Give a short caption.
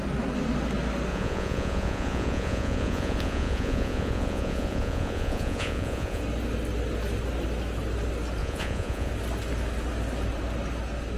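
Small fountain spraying and splashing into a galvanised stock-tank pond, over a steady low rumble, with a few faint clicks.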